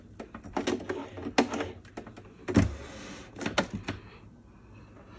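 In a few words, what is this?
sewing machine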